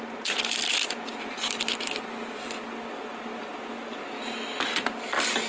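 Plastic packaging bags crinkling in short bursts as they are handled, about half a second in, again about one and a half seconds in, and near the end, with a few light clicks.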